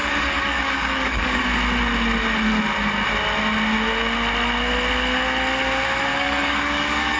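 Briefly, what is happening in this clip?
Race car engine heard onboard at racing speed.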